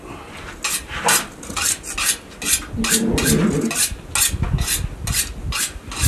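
Hand sheep shears being worked: quick, sharp metallic scraping strokes, about three a second, starting about half a second in.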